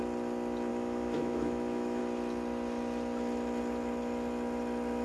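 Saeco Poemia espresso machine's vibratory pump humming steadily as it pushes the last of the descaling solution through the brew head.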